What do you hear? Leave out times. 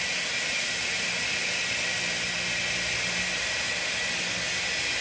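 A Lancair's 750 hp turboprop engine running on the ground, a steady turbine whine over the propeller.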